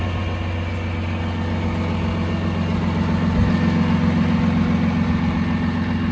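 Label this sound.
diesel engine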